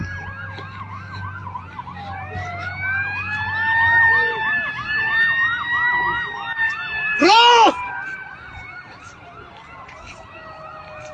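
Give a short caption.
Several emergency-vehicle sirens wailing at once, their pitches slowly rising and falling and overlapping.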